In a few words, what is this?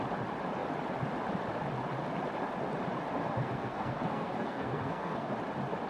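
river rapids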